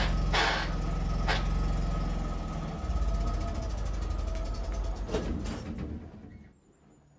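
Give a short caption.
MGB GT's four-cylinder engine running as the car is driven forward and back, its clutch just freed but gear selection still difficult.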